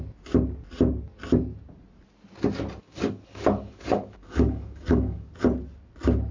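Kitchen knife finely chopping bell peppers on a cutting board: steady strokes about two a second, with a short pause about one and a half seconds in.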